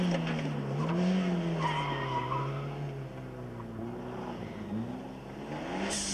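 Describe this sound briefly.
Rally cars, among them a Ford Escort RS Cosworth, passing at speed one after another, with engines revving up and dropping back again and again through gear changes and tyre noise on the tarmac.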